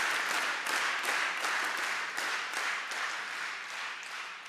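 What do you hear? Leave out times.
An audience applauding at length.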